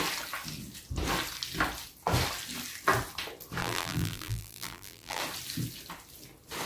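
Chopped raw beef liver and tail fat being mixed by hand with salt and spices: faint, irregular wet sounds in quick short bursts.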